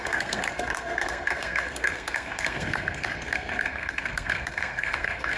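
Small audience clapping: many separate hand claps, several a second, that can be told apart.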